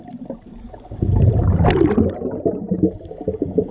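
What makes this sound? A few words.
water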